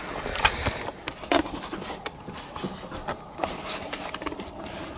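Handling noise of a handheld camera being moved about: scattered small clicks, scrapes and rustles.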